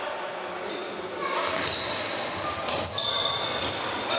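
Floorball game sounds echoing in a sports hall: shoes squeaking on the court floor in short high-pitched squeaks, a few sharp clacks of sticks and ball around the middle, and players shouting.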